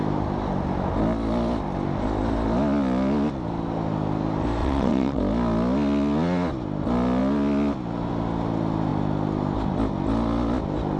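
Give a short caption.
Honda CRF250R's single-cylinder four-stroke engine under way, its pitch climbing and falling again and again as the rider revs through the gears. The loudness drops briefly several times where the throttle is rolled off.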